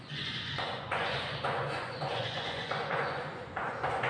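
Chalk writing on a chalkboard: short scratchy strokes, about two a second.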